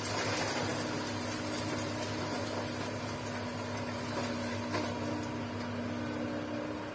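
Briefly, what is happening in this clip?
Komatsu PC200-6 excavator's diesel engine and hydraulics running steadily under work, a low hum with tones that fade and return as the arm swings.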